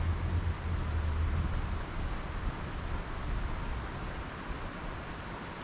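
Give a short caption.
Steady rushing wind noise on the microphone while riding an open chairlift.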